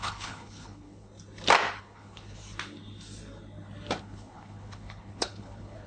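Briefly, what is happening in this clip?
Hard plastic toys being handled.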